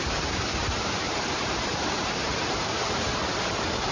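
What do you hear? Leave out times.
Mountain creek rushing over granite rocks in small cascades, a steady rush of water.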